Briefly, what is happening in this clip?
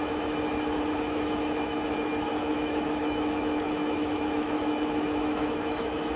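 Woodworking machine running with a steady hum while its cutter hollows out a log.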